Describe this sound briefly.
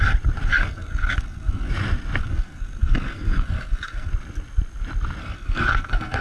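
Footsteps crunching through snow and brush scraping past, with clothing rubbing close to a body-worn camera: an uneven run of thumps and scuffs with scattered sharp clicks.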